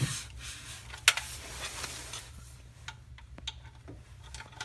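Metal clicks and light scraping of a 13 mm box-end wrench with a pipe cheater bar being worked on a car's oil pan drain plug, with one sharp metallic click about a second in as the loudest sound.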